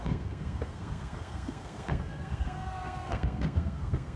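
Fireworks display: shells bursting with sharp bangs over a continuous deep rumble of distant booms, about five distinct bangs. A few thin whistles glide downward between the bursts.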